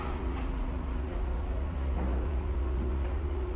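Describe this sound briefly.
A motor vehicle engine running steadily nearby: a low rumble with a constant hum, as of an idling car.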